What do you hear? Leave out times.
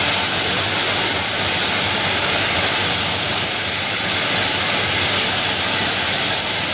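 Pacific-type steam locomotive No. 824 hissing steadily as it vents steam, with no exhaust beats.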